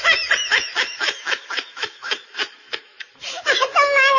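A young monkey being tickled, giving quick high-pitched squeaky calls about five a second, then a longer held squeal near the end.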